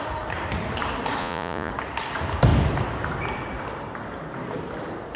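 Table tennis ball clicking irregularly off bats and the table in a rally, with more clicks from other tables in the hall. A heavy thud about two and a half seconds in is the loudest sound.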